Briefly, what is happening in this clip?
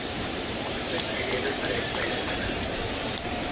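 Baseball stadium crowd, a steady hubbub of many voices.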